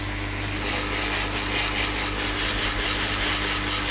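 Hot air rework station blowing air onto flux-soaked surface-mount chips, heating up to temperature: a steady rush of air over a low electrical hum. About a second in it gets a little louder and takes on a fast, even flutter.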